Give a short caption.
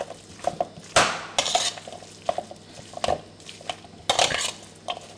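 A metal spoon mixing raw minced meat in a bowl.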